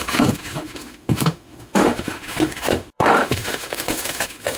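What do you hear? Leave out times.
Unboxing handling noise: a clear plastic bag crinkling around a light panel, and cardboard and plastic parts lifted out of the box and set down, with irregular sharp knocks.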